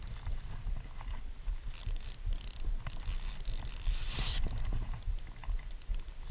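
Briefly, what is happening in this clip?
Fly reel's click-and-pawl ratcheting as line is wound in on a hooked fish being played, over a steady low rumble.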